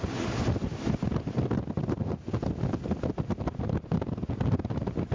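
Strong sea wind buffeting the microphone: a constant low rush broken by irregular gusts, over the sound of rough open sea.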